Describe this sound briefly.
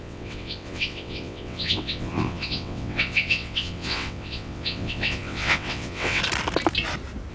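Scattered clicks and light knocks from snakes being handled over woven baskets.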